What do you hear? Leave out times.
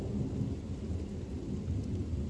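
Steady rain falling.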